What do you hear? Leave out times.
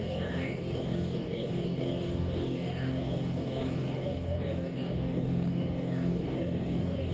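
Small jump plane's engine and propeller droning steadily at constant power, loud inside the cabin, with faint voices under it.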